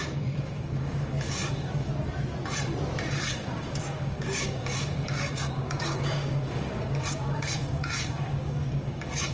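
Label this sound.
cutlery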